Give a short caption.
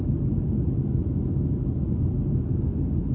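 Steady low cabin noise of a Boeing 737 airliner climbing after takeoff: jet engines and rushing airflow heard through the fuselage.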